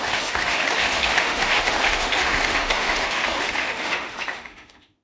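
Audience applauding with many hands clapping, fading away about three and a half seconds in and then cut off to silence.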